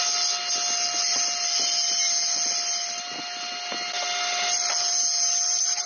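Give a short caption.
Table saw of a combination woodworking machine running with a steady whine while its blade rips wooden boards, a hissing sawing noise that comes and goes as each board is fed through. The sound breaks off and resumes abruptly several times.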